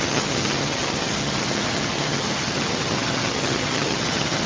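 Ultrasonic cleaner running: a steady hiss of the cavitating water bath over a low, even hum. The bath is working on a jar of near-pure isopropyl alcohol holding a Bridgeport mill's gummed-up oil metering units, run at room temperature.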